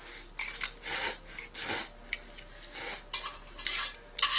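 Chopsticks clinking and scraping against a thin aluminium yangeun ramen pot and its lid as noodles are lifted out: a handful of short separate clatters, the longest near the end.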